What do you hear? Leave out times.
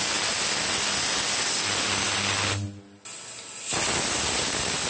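Aluminium stovetop pressure cooker whistling: loud, steady hiss of steam venting past the weighted whistle as the cooker reaches pressure.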